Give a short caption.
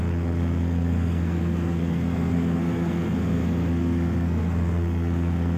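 Propeller airplane's engines and propellers heard from inside the cabin in cruise.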